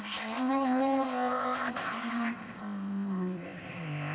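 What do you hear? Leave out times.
Racing car engine held at high revs, its pitch wavering up and down with two brief breaks.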